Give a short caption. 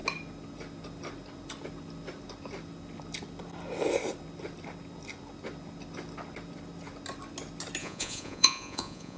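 Close-miked eating sounds: a fork clinking against a glass bowl and chewing, heard as scattered sharp clicks over a faint steady hum.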